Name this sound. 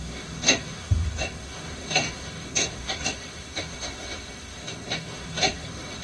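animal skinning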